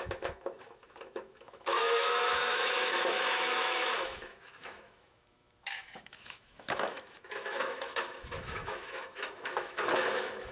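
A small handheld power tool motor runs steadily for about two and a half seconds, its pitch rising slightly as it spins up. Then come irregular clicks and rattles of tools and small metal parts being handled.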